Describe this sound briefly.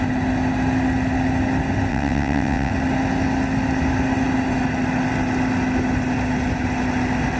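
Heavy truck's diesel engine running steadily at low revs, with a constant droning hum.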